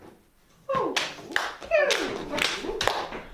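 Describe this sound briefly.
A group improvising sounds on cue with voices, claps and taps.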